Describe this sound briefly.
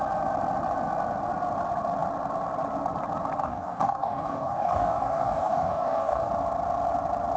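Motorcycle engine running under way, heard from the bike itself, its pitch drifting slowly up and down with speed.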